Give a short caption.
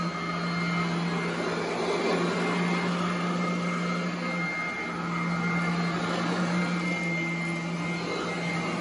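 Royal commercial upright vacuum cleaner running on carpet: a steady motor hum with a thin high whine.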